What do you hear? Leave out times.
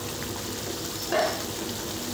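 Chili spice paste with lemongrass and lime leaves frying in oil in a wok: a steady sizzle as the paste cooks until fragrant.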